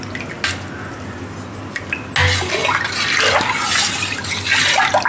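A metal spoon stirring a thin batter of buttermilk and gram flour in a steel bowl. It starts with a sharp clink about two and a half seconds in, then liquid sloshes and the spoon scrapes and clinks against the bowl.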